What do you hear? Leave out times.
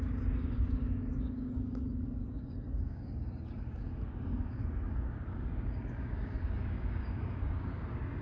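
Road traffic at a rural highway railroad crossing.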